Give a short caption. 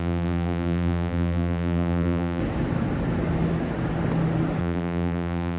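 Steady low rumble of distant vehicle engine noise, with a faint hum and a few faint knocks.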